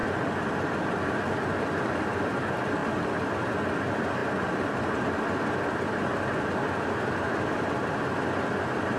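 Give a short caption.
Steady background hiss with no distinct events: an even, unchanging noise.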